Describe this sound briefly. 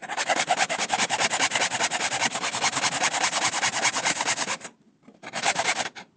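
Hacksaw blade in a homemade rebar frame sawing through a wooden stick.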